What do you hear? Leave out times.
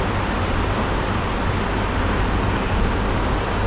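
Steady background noise in a gym: an even hiss over a low rumble, with no clanks or knocks.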